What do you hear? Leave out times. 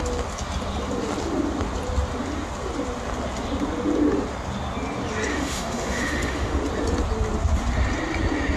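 Pigeons cooing again and again.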